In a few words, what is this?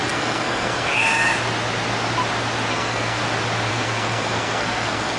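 cock-of-the-rock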